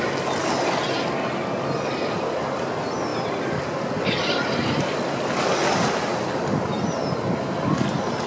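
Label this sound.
waves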